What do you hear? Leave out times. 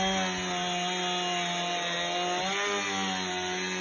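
Allis-Chalmers D17 tractor engine idling steadily.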